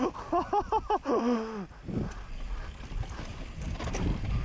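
A rider's voice gives a rapid, wobbling "oh-oh-oh" cry that tails off in a falling glide about two seconds in. After that, wind buffets the helmet or bike camera's microphone, mixed with the rumble and rattle of a mountain bike running down a rooty downhill trail.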